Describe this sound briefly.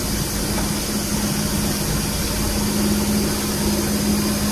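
Engine of a dragon-prowed tour boat running steadily under way, a constant low hum under an even rushing noise, heard aboard.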